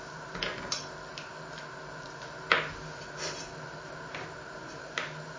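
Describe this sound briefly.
Scattered light clicks and taps of a small knife and plum stones on a wooden cutting board as plums are pitted by hand.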